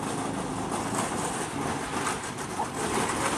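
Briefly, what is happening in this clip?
Small 165cc go-kart engine running hard as the kart drifts on gravel, with tyres skidding and scattering gravel.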